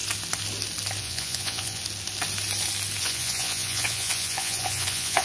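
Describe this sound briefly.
Chopped chillies, tomato and shallots sizzling in hot oil in an aluminium wok with pieces of fried fish. A metal spatula stirs and scrapes, knocking against the wok a few times, over a steady low hum.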